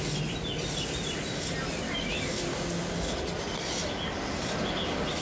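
Steady street traffic noise with a short horn honk near the end.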